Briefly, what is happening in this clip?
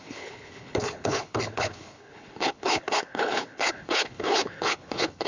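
Palette knife scraping oil paint onto a primed linen canvas in quick, repeated strokes.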